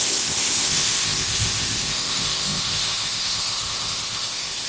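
Märklin 3391 BR03.10 H0 model steam locomotive and its coaches running past on metal track: a steady rushing hiss of wheels with a faint motor hum. It fades a little and breaks off abruptly just before the end.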